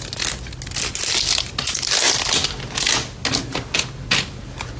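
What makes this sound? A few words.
plastic wrap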